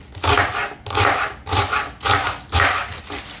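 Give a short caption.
Kitchen knife chopping spinach stems on a wooden cutting board.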